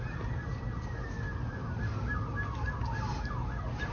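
A siren wailing, its pitch slowly rising and falling, with a run of quicker falling whoops in the middle, over a steady low hum.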